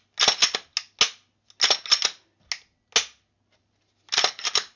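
Glock 17 slide being fitted back onto the frame and worked by hand: repeated sharp metal-on-polymer clicks and clacks in quick clusters, with short pauses between.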